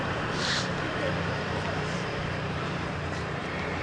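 Outdoor street background: a steady low hum under an even noise, with faint indistinct voices and a brief hiss about three-quarters of a second in.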